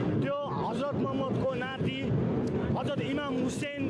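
A man's voice shouting loudly in short, rising-and-falling phrases, over the steady noise of a crowd in the street.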